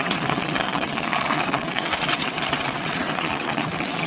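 Wheels rolling fast over a concrete sidewalk: a steady, gritty rumble, with faint clicks from the pavement joints, picked up by a camera carried by the rider.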